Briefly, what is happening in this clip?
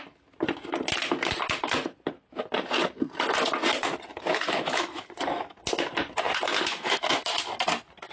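Thin plastic drink bottle being handled and squeezed, crinkling and crackling in irregular bursts with sharp clicks.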